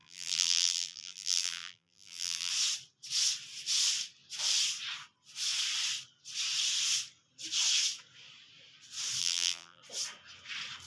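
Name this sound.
broom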